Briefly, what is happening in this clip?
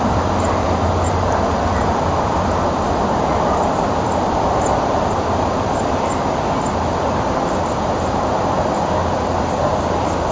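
Insects chirping in rapid, very high, short pulses that go on throughout, over a steady low outdoor background rush.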